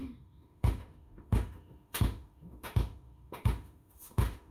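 A basketball dribbled on a concrete driveway: a steady run of sharp bounces, about one every 0.7 seconds, eight in all.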